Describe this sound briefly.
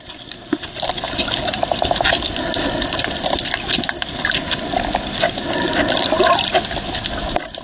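Muffled underwater noise heard through a waterproof camera housing: a steady water rush with scattered clicks and crackles.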